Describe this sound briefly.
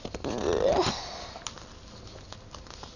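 Board book being handled as it is turned and held up: light clicks and rustles of its cardboard pages.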